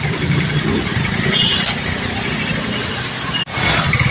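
A steady, low engine rumble with street noise; the sound drops out for an instant just before the end.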